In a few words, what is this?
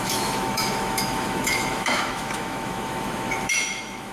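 glass dish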